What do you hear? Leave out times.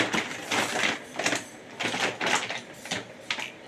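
An irregular string of light metallic clicks and clinks from hand tools and small parts being handled during washing machine repair work.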